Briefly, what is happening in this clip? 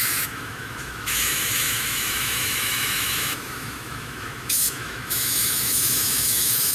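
Gravity-feed airbrush spraying paint in repeated bursts of hiss, broken by short gaps.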